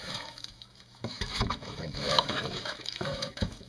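Hands handling and poking a raw, marinated pork shoulder in a bowl: irregular soft squishes, taps and rustles, picking up about a second in.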